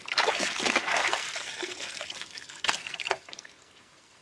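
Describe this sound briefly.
Water splashing and dripping as washed whole raw chickens are lifted from a large aluminium pot of water and hung over a pot's rim to drain. The splashing comes in separate bursts.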